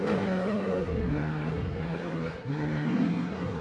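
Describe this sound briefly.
Enduro motorcycle engine revving under throttle, its pitch rising and falling repeatedly.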